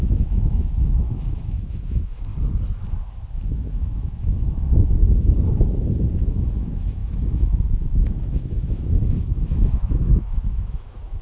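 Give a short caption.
Wind buffeting the microphone.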